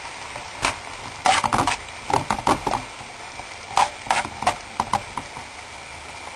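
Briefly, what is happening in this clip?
A spoon tapping and clinking against a metal frying pan as cannellini beans are spooned into a simmering tomato sauce, with a faint steady sizzle underneath. The taps are scattered.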